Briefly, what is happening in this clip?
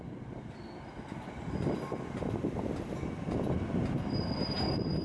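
NJ Transit Comet V passenger cars rolling into a station as the train slows, wheels rumbling and knocking on the rails. Thin, high squeals from the wheels and brakes come and go.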